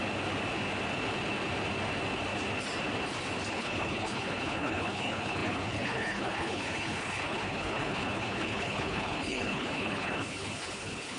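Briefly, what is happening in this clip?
Homag KL 26 woodworking machine running, its pad-chain feed conveyor carrying wooden panels under the pressure rollers: a steady mechanical clatter with a constant high whine.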